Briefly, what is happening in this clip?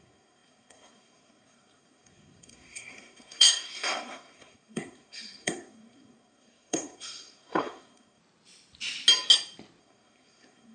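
Metal fork clinking and scraping against a ceramic bowl while eating pasta, in scattered separate strokes.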